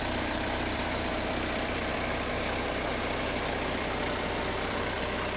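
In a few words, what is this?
excavator engine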